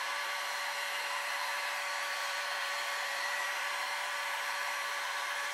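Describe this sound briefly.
Heat gun running steadily, a rush of air with a constant motor whine, heating the engine's crankcase to loosen a stubborn ball bearing.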